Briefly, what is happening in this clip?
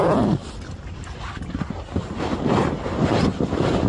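Zipper on a Litefighter 1 combat tent's door being pulled shut from inside.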